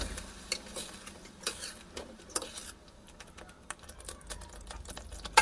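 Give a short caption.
Metal spatula knocking and scraping on a stainless steel kadai and its steel plate lid.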